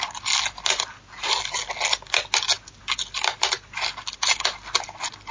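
Small white-handled scissors snipping the edges of folded paper: a run of short, sharp snips at an uneven pace, about two a second.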